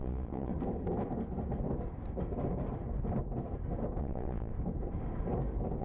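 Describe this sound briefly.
Steel roller coaster train climbing its lift hill: a steady, loud rattling rumble from the train on the track, with wind buffeting the microphone.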